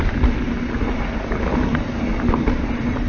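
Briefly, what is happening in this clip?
Carbon Santa Cruz Hightower mountain bike rolling along a dirt trail: tyre noise on dirt and rattle of the bike.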